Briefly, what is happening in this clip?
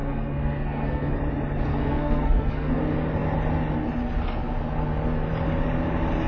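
Mitsubishi Lancer Evolution's turbocharged four-cylinder engine, heard from inside the cabin on a fast track run.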